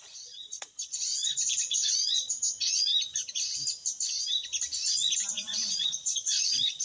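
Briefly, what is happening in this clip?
Recorded bird calls played as a lure for lime-stick trapping.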